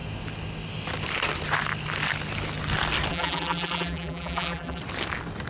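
Hands working at a plastic soda bottle and its small packet: irregular crinkling and rustling with light clicks, starting about a second in, over a steady low hum.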